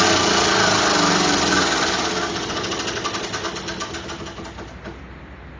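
Spinning prize wheel, its pointer flapper ticking rapidly against the pegs. The ticks slow and spread out as the wheel loses speed and stop about four and a half seconds in when the wheel comes to rest.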